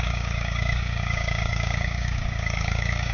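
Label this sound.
tractor engine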